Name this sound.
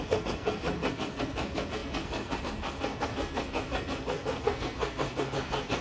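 steam locomotive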